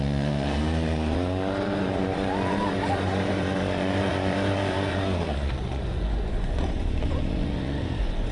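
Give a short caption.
Arctic Cat Wildcat Trail side-by-side's engine heard from inside the open cab, its pitch climbing as the machine accelerates and dropping as it eases off, several times over.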